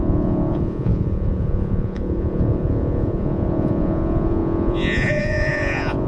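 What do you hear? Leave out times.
The 2020 Aston Martin Vantage's AMG-derived 4.0-litre twin-turbo V8, heard from inside the cabin, accelerating hard through the gears. Its pitch climbs and drops back at each shift.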